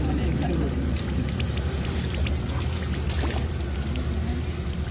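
Water splashing and pouring, with scattered small clicks and a steady low rumble.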